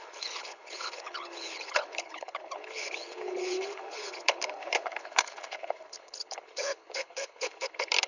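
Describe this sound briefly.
Compact trim router running at full speed as a piece of wood is fed past the bit.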